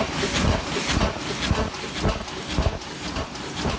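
OC100 paper cup making machine running its cycle: a regular mechanical knock about twice a second over a steady hiss.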